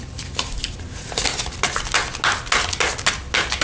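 A deck of tarot cards being shuffled overhand by hand: soft, quick card-on-card flicks that start about a second in and come at roughly three to four a second.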